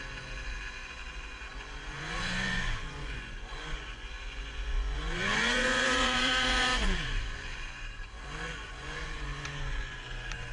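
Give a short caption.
Lynx Boondocker 800 snowmobile's two-stroke engine revving up and down under load while riding through deep powder.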